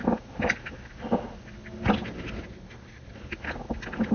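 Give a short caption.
Plastic snap-fit clips of a Pocket Juice power bank's case clicking and cracking as a small screwdriver pries the seam open. A few sharp clicks with small scraping ticks between them.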